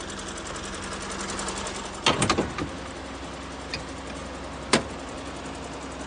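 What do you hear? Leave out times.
Truck engine idling steadily.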